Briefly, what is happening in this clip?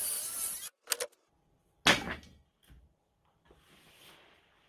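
DeWalt cordless circular saw cutting through OSB board.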